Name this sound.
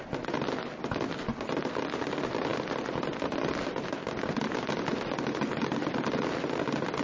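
fireworks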